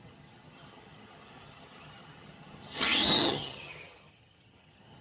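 Coke Sky Whistling firework rocket lifting off: a faint fuse fizz, then about three seconds in a sudden loud whoosh with a whistle falling in pitch that fades away within about a second and a half as the rocket climbs.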